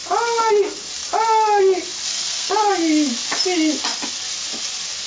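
Chopped takana greens tipped into a hot frying pan of sesame oil, sizzling and spitting as they hit the oil. Over the sizzle come about five short pitched sounds, each rising then falling, in the first four seconds.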